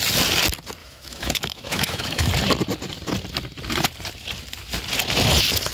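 Dry leaf litter and twigs rustling and crackling close up as hands push through the forest floor to pick a wild mushroom, in irregular bursts with small snaps and a few dull thumps.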